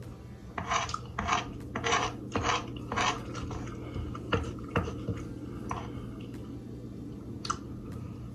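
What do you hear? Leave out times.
Close-miked chewing of a crunchy hard-shell taco.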